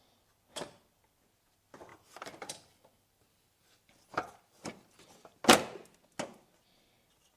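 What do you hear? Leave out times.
Irregular sharp knocks and cracks of a damaged fiberglass radiator support being wrenched loose and pulled out of a car's front end, about nine in all.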